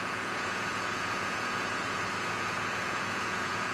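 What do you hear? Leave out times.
Milling machine running steadily.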